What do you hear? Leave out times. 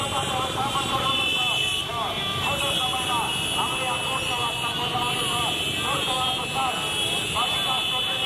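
Many motorcycle engines running and revving together as a dense mass, mixed with crowd voices shouting.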